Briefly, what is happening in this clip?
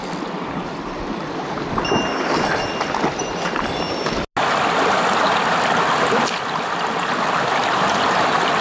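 Mountain stream water flowing over rocks, heard in several clips cut together, some louder than others.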